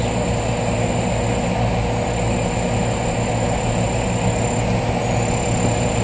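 Steady high-pitched insect drone that drops out briefly twice, over a faint steady low hum.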